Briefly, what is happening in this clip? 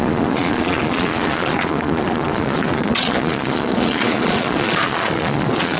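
Light handling noises in a truck engine bay: a few short clicks and scrapes as the engine oil dipstick is pulled out and handled, with leather jacket rustle, over a faint steady background hum.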